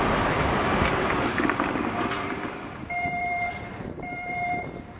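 A heavy mechanical rumble fades over the first half. About three seconds in, a warning signal gives two steady pitched beeps, each a little over half a second long, half a second apart, at a level crossing where a Shinkansen car is being moved.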